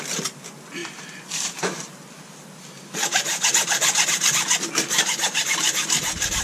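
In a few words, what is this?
saw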